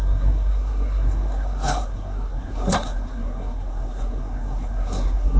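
MG TF roadster's engine and exhaust running at low speed with the roof down, a steady low rumble mixed with wind on the microphone. Two brief sharp sounds cut through, about one and a half and two and a half seconds in.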